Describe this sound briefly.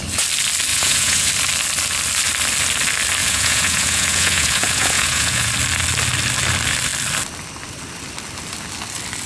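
Thick deep-fried tofu sizzling in oil in a hot skillet.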